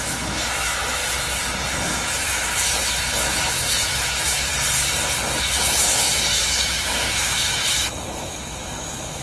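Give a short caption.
Oxygen–MagnaGas cutting torch hissing steadily as its flame and cutting oxygen burn through a rusted steel exhaust pipe.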